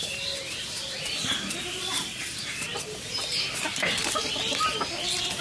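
Animal calls and bird chirps in the background, with scattered light clicks and one sharp click about three and a half seconds in.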